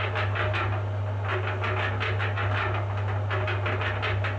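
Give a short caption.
Small electric cement mixer switched on and running, its turning drum giving a fast, steady clatter over a constant tone.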